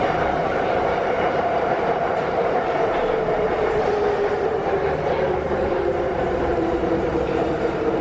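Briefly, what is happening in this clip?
Wagonmash series 81 metro train (81-572.2/81-573.2 cars) running in the tunnel, heard from inside the car.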